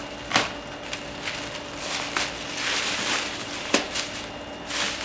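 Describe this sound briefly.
Plastic wrapping bag rustling and crinkling in irregular bursts as it is slit open and pulled off a machine, with a few sharp clicks and knocks of handling.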